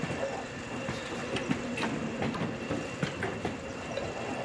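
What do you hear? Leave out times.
Industrial paper-cutting machine running: a steady mechanical hum with irregular clacks and knocks.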